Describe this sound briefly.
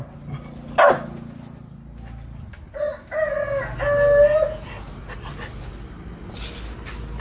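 Shiba dog barking for food in short, sharp single barks.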